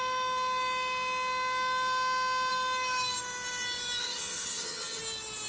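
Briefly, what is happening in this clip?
Dremel rotary tool with a cutoff wheel, running with a steady high whine as it cuts into a small diecast metal truck cab.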